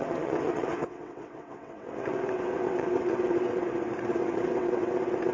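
Yamaha SRX 700 snowmobile's two-stroke triple engine idling steadily. The sound drops away sharply for about a second, a little under a second in, then comes back.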